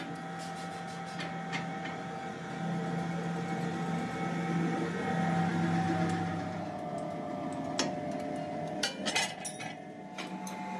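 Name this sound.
punch press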